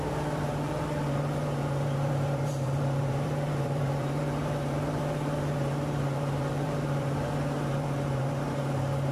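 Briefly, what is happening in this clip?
Nissan V8 engine of an overloaded 6x6 logging truck running steadily under load, heard from inside the cab.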